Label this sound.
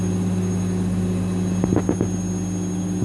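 hum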